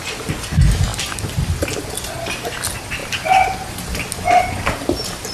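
Shiba Inu puppies stirring on paper bedding: faint rustling and small scratches, a soft thump about half a second in, and two short, faint puppy squeaks a little past the middle.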